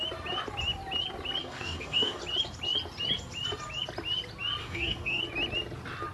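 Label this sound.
duckling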